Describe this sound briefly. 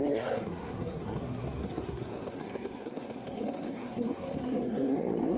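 Dirt bike engine, heard from on the bike, revving up in pitch under throttle and easing off between pulls.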